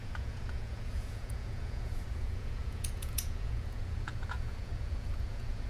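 A few faint, light clicks of metal tweezers and small brass lock pins against a plastic pin tray as the pins are removed from the cylinder and laid out, over a steady low hum.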